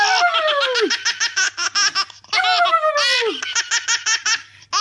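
An eight-month-old baby laughing hard: fast, high-pitched run after run of giggles, each run sliding down in pitch, with brief catches of breath between them.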